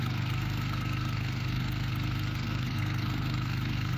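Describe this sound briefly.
A 4-gallon-per-minute pressure washer's engine running steadily at an even pitch, driving a sewer jetter hose.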